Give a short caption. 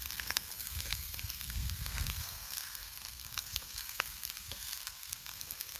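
Bacon and eggs sizzling in a frying pan over a wood campfire, with scattered pops and crackles.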